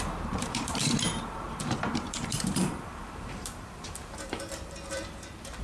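Sharp clicks and knocks of a plastic moped part and hand tools handled on a workbench, a busy run in the first three seconds and then only light scattered taps.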